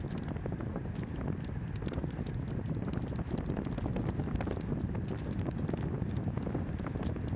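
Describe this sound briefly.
Wind rushing over the microphone of a camera on a moving bicycle, with a continual patter of small irregular clicks and rattles from the bike.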